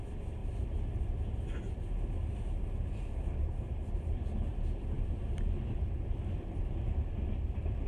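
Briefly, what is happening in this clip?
Train running at speed, heard from inside the carriage as a steady low rumble.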